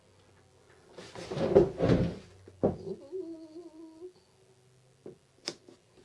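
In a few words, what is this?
paper rustling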